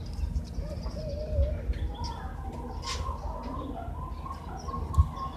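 Small cage birds chirping and warbling in wavering, thin calls, with a couple of sharp clicks about two and a half seconds in and again near the end.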